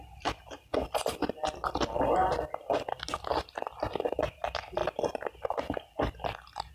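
Chicken neck being bitten and chewed close to a clip-on microphone: a run of short, irregular crunches.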